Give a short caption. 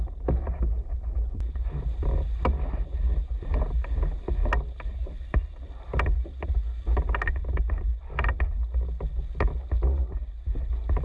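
Eureka wooden sailing canoe with outrigger floats running fast under sail: water rushing and splashing along the hulls, many small knocks and clicks from the boat and rigging, over a steady low wind rumble on the microphone.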